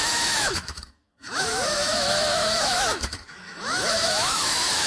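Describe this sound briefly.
FPV quadcopter's brushless motors and propellers whining at a steady, slightly wavering pitch, heard close up from the onboard camera.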